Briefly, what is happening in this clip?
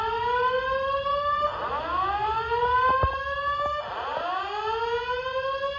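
Simplex voice evacuation speakers sounding the whoop tone that comes before the spoken evacuation message.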